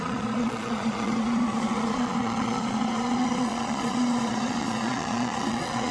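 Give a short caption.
Diesel pickup truck engine running hard at high, fairly steady revs while pulling the sled at a truck pull.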